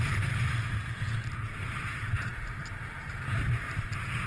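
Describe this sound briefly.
Skis hissing and scraping over freshly groomed corduroy snow, with wind rushing across the microphone at speed.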